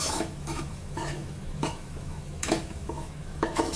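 A spoon scraping and knocking against a pressure cooker pan as thick masala with roasted gram flour is stirred and fried in oil over a low flame, with a faint sizzle underneath. The scrapes come irregularly, about five in the few seconds.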